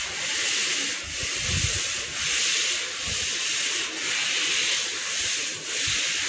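A duster wiping chalk off a chalkboard in repeated strokes, a scratchy rubbing hiss that swells and fades about once a second.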